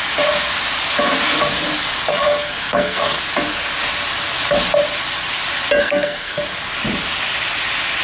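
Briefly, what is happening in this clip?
Ground chuck and diced onion sizzling in a cast-iron skillet while a plastic meat-chopper tool breaks the meat up, knocking and scraping against the pan with short ringing clicks at irregular intervals.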